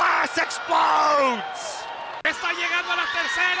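Wrestling broadcast audio: voices call out in long exclamations whose pitch falls, and the sound changes abruptly about two and a half seconds in as it cuts to another clip.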